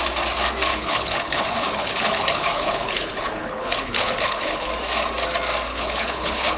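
Large freshly 3D-printed PLA gear bearing turned by hand, its plastic gear teeth clicking and clattering in a dense rattle as they roll. Short strands and splinters of PLA left from printing snap off as the gears turn.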